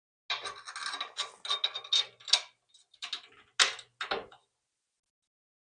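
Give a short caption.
Wooden shelf board rubbing and scraping against a metal bookshelf frame as it is worked into place.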